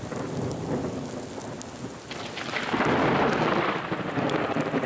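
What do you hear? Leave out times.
Thunderstorm: steady rain with long rolls of thunder.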